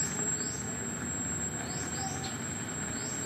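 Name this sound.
bird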